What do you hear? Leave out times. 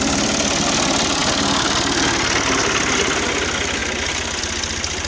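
Tractor diesel engine running while a tractor-mounted reaper cuts standing wheat, a dense mechanical noise with a steady low hum.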